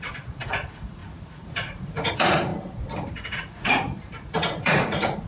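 A bottle jack pumped slowly under a classic Mini pickup's floor, with a series of irregular sharp clicks and metal creaks as the body shell is lifted; the loudest come about two and four and a half seconds in.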